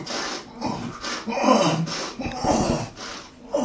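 A man's harsh, rasping growls in repeated bursts, roughly one a second: staged monster noises for a gore take.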